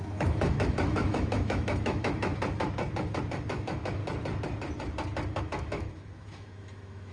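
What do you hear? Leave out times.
Liebherr 954 excavator's diesel engine running steadily, with scattered clanks and knocks.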